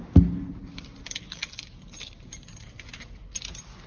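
A door shuts with a thump about half a second in, then a bunch of keys jangles in a run of small metallic clinks for about two and a half seconds.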